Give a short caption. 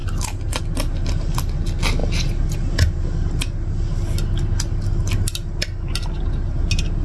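Close-miked chewing of crispy deep-fried giant freshwater prawn, many sharp crackling crunches in quick succession, over a steady low hum.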